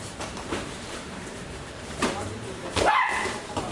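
Taekwondo sparring: a sharp smack about two seconds in, then a short, high yelp-like shout with a rising and falling pitch about three seconds in, the loudest sound here.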